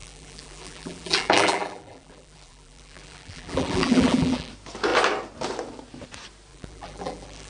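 Kitchen worktop handling sounds as meat prep begins: a few scattered knocks and clatters of utensils and objects being moved and set down, with a longer scraping sound about halfway through.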